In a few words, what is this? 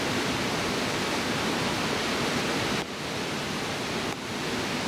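river water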